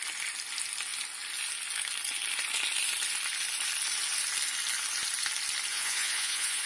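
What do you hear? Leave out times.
Pork belly sizzling in a clay pot as it is stirred with chopsticks: a steady frying hiss, with a couple of light taps.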